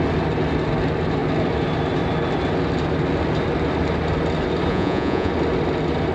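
Steady road traffic noise, a loud even rumble and hiss with a low hum under it, cutting off abruptly near the end.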